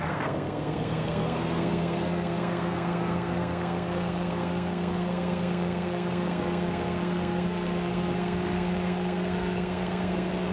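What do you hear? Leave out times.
DJI Phantom quadcopter's motors and propellers whining steadily in flight, heard close up from the camera mounted on the drone.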